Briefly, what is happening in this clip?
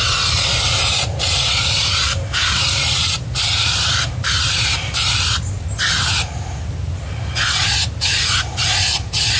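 Aerosol spray-paint can hissing in many short bursts.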